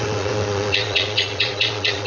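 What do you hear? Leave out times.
Gecko chirping.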